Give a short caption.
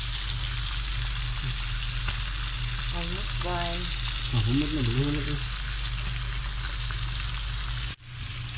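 Bacon strips frying in a pan in their own rendered fat: a steady sizzle.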